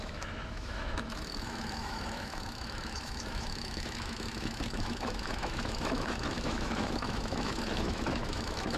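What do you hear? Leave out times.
Santa Cruz Bronson full-suspension mountain bike ridden along a dirt trail: tyres running over dirt, and chain and frame rattling and clicking over bumps.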